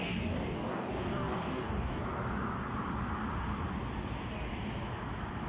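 Steady distant road-traffic noise from a wide multi-lane road, an even hum with a low rumble and no single vehicle standing out.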